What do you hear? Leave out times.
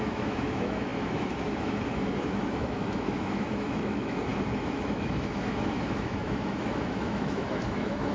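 Steady rumble in the cabin of a Boeing 757 taxiing: the engines at idle and the aircraft rolling along the taxiway.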